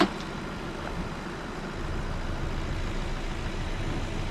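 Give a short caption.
Honda Civic's engine idling steadily.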